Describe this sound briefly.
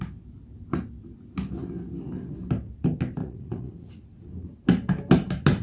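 A wooden slider carriage fitted with V-groove bearings being handled and worked on steel rails: irregular clicks and knocks of metal on metal and wood, with a low rumble between some of them.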